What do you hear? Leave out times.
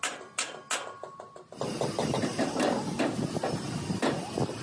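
Metalworking yard hammering.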